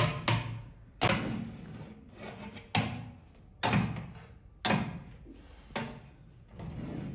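Cooking pots and utensils being handled: a series of sharp knocks and clanks, roughly one a second, each dying away quickly.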